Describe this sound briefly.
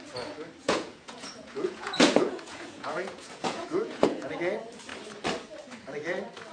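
Boxing gloves striking leather focus mitts.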